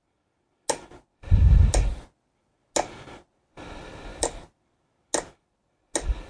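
Ball-pein hammer striking a steel punch against a David Brown 990 gearbox casting: about seven sharp metallic taps, roughly one a second, punching witness marks so the spacer rails go back in the same position.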